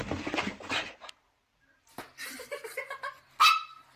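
A small dog giving short calls, then one loud, sharp, high yip near the end.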